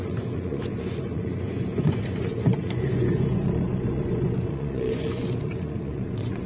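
Car engine and tyre rumble heard from inside the cabin while driving slowly, steady throughout, with two short clicks a little over one and a half seconds in.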